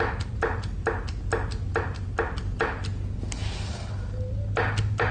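Number 3 connecting rod of a small-block Chevy 350 being rocked by hand on the crankshaft, knocking a little over twice a second, with a pause around the middle before the knocks resume. The free play comes from its destroyed, spun rod bearing, the source of the engine's rod knock.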